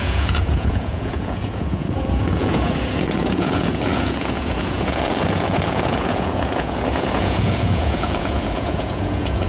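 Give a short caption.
Fireworks display going off.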